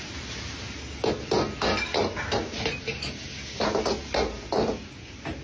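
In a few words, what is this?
wok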